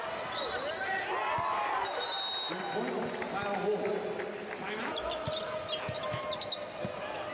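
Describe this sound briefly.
Live court sound of a basketball game in an arena: the ball bouncing on the hardwood, sneakers squeaking in short chirps as players cut and stop, and steady crowd chatter and shouting underneath.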